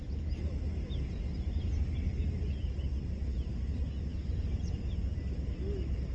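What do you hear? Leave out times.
Small birds chirping here and there over a steady low rumble.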